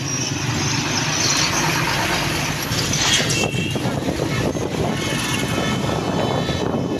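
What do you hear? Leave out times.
Busy city road traffic heard from a moving bus.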